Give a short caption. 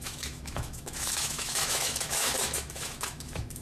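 Cellophane wrappers of Panini Prizm Cello basketball card packs being torn open and crinkled by hand.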